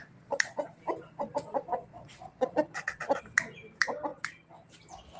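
White Aseel rooster making short clucking calls, mixed with sharp clicks about every half second.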